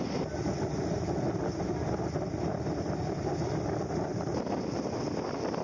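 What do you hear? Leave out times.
Steady engine drone of a sightseeing boat under way, mixed with the rush of wind and water on deck.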